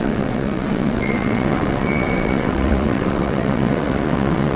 cologne, apellhofplatz, ubahn station - cologne apellhofplatz, ubahn station
u-bahnstation - nachmittags
soundmap nrw: social ambiences/ listen to the people - in & outdoor nearfield recordings